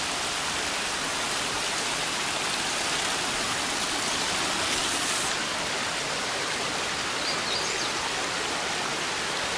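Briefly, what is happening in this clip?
A rocky mountain creek flowing over boulders and small cascades: a steady, even rush of water.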